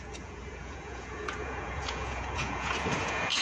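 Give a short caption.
Light scattered clicks and taps from a ratchet and oil filter wrench being worked on the oil filter.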